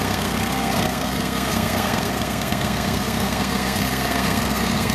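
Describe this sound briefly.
Snow blower's small engine running steadily as the remote-controlled rig clears snow.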